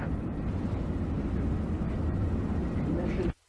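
Steady low rumbling noise on the microphone, which cuts off suddenly near the end.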